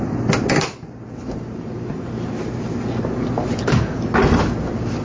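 Kitchen items being handled and set down on a counter: a sharp double clack under a second in, then a few more knocks about four seconds in.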